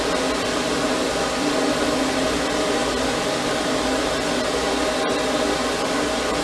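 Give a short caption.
Pet grooming blow dryer running steadily while drying a freshly bathed dog: a constant rush of air with a low hum.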